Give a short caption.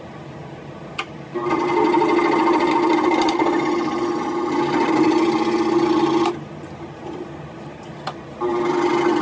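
Makita SJ401 scroll saw cutting a wooden board, its blade running up and down with a fast buzzing chatter.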